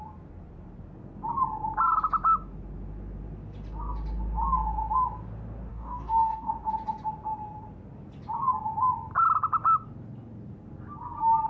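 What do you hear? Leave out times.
Zebra dove (perkutut) cooing.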